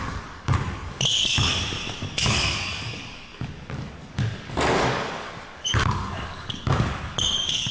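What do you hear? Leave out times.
A basketball dribbled on a hardwood gym floor in a long run of sharp bounces, with short high squeaks from sneakers on the court.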